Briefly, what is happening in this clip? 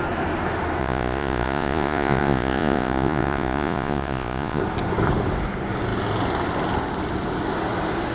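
Road traffic on a busy city avenue: cars and other vehicles passing in a continuous steady rumble.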